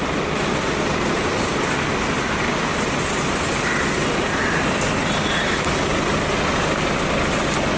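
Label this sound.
traffic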